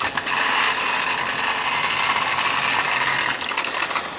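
Small electric motor from a nasal hair trimmer whirring steadily as it spins a propeller blade on a toy tractor. Sharp clicks about a quarter second in and a cluster of clicks and knocks near the end as the tractor is handled and set down.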